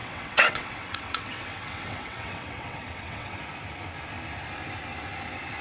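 Four short clicks about half a second in, the first the loudest, as the motorcycle landing gear is switched into motion. Then only a steady, even background hum like a fan.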